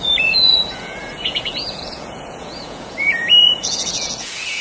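Several birds chirping and whistling, a scatter of short clear notes, some jumping in pitch, over a steady low background hiss that drops away near the end.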